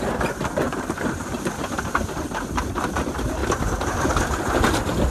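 Toboggan sled running fast down a metal half-pipe chute: a steady rolling rumble with rapid clattering knocks from the sled on the track.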